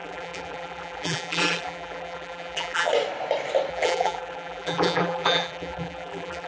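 A metal teaspoon clinking against a small glass jar and on the worktop: two sharp knocks about a second in, then two quick runs of clinks and knocks as the jar is handled.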